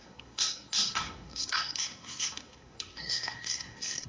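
Metal clinks and clicks of a socket and quarter-inch ratchet being worked on the water pump bolts of a Subaru EJ25 engine: a string of irregular sharp clicks, a few ringing briefly.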